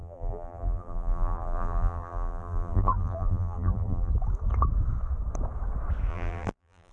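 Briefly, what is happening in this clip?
Muffled underwater sound of shallow surf heard through a submerged camera: a heavy low rumble and sloshing, with scattered clicks and knocks.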